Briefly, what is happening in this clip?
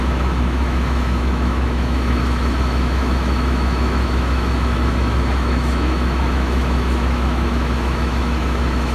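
Fire engine's motor running steadily at the fire scene: a constant low drone with a steady hum over it, unchanging throughout.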